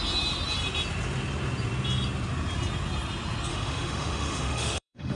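Steady roadside traffic noise of running vehicles, with a short high toot a little over one and a half seconds in. The sound drops out abruptly near the end.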